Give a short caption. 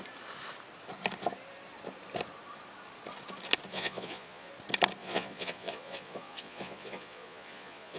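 Young Netherland Dwarf rabbit nibbling and gnawing a dried loofah sponge.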